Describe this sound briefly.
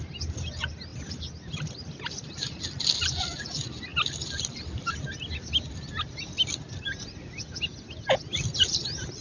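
Grey francolin chicks peeping, many short high chirps scattered throughout.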